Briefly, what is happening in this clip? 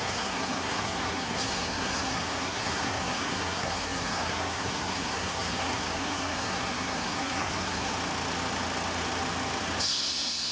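Audi A4 1.9 TDI four-cylinder turbodiesel idling on a chassis dyno, with the dyno cell's large cooling fan running.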